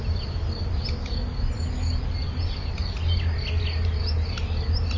Rue de Vars, Chindrieux, France - Rallye lointain
Dans la campagne à Chindrieux, la cloche sonne, grillons, oiseaux et rallye de Chautagne en arrière plan.
Auvergne-Rhône-Alpes, France métropolitaine, France